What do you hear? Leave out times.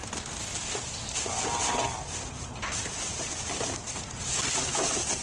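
A mule chewing food close to the microphone.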